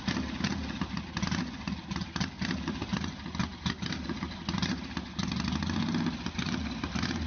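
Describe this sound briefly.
A Triumph 650 parallel-twin motorcycle engine with dual AMAL carburettors and dual exhausts.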